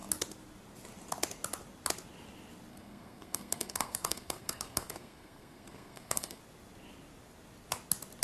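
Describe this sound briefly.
Typing on a computer keyboard: bursts of rapid keystrokes.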